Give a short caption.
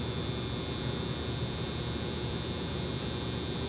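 A steady droning hum with a low rumble underneath and a faint thin whine above it, unchanging throughout.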